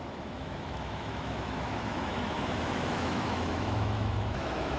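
Mercedes-Benz Concept S-Class Coupé driving past, its engine and tyre noise slowly growing louder and peaking about four seconds in.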